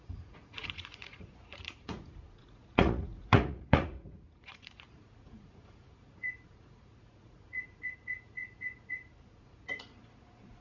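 Kitchen clatter and three heavy thumps on the counter. Then an oven's control panel beeps as it is set to 180 °C: one beep, a quick run of six evenly spaced beeps, and a last beep with a click.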